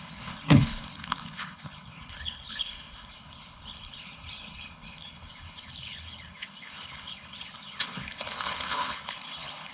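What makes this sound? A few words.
camp stove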